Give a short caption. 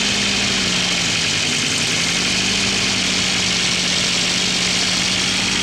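1970 Opel GT's four-cylinder engine idling with a fast light clicking, which the owner hears at idle and says goes away at higher revs.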